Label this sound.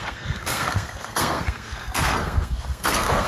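footsteps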